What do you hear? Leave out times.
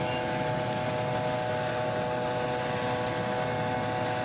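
Eurocopter AS365 Dauphin rescue helicopter hovering, its turbine and fenestron tail rotor giving a steady, many-toned whine over the rotor noise.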